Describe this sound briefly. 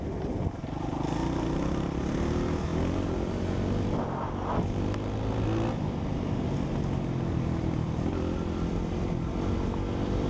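Honda CRF100F dirt bike's single-cylinder four-stroke engine running on the move, its pitch rising and falling as the rider accelerates and shifts through the gears. Wind rushes over the microphone throughout.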